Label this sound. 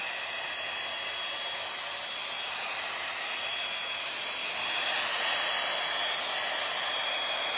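hair dryer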